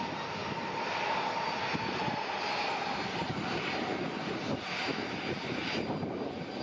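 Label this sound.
jet engine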